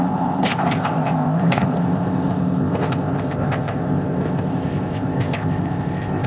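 Steady hum of the space station's cabin ventilation fans and equipment: a low drone with a fainter higher whine over even air noise, and a few light clicks and knocks from handling.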